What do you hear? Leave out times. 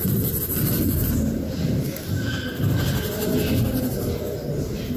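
Pencil lead scratching on sketchbook paper in faint, irregular shading strokes.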